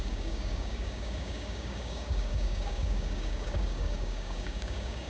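Rolls-Royce Dawn creeping along at low speed: a low, steady rumble with uneven swells, and a couple of faint ticks near the end.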